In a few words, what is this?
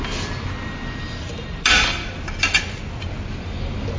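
knock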